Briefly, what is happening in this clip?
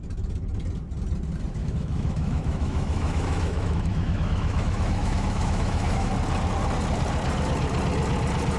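ZAZ-968 Zaporozhets' air-cooled V4 engine starts on old petrol.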